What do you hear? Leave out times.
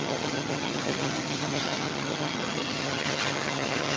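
Double-stack container freight train passing close by: steel wheels rumbling steadily and clacking on the rails as the well cars roll through.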